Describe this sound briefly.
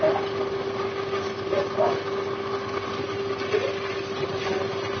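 A steady machine hum holding one even tone, with faint sounds of someone eating by hand.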